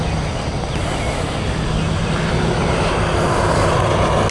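Steady low rumble of a distant engine that grows slightly louder, with a single sharp click near the end.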